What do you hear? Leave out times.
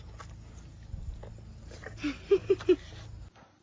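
A cow licking and mouthing a person's hand, over a steady low rumble.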